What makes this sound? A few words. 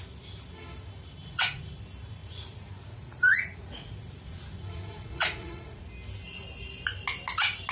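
parakeet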